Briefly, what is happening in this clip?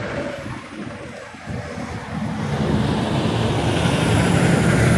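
Semi-trailer truck driving past on the street.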